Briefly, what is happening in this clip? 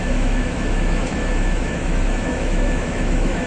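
Turboprop aircraft engines running at taxi power.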